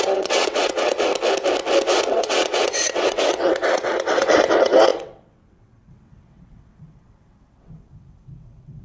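A spirit box sweeping through radio stations, giving a loud, evenly chopped hiss of static about four to five bursts a second. It cuts off suddenly about five seconds in, leaving near silence with a few faint low bumps.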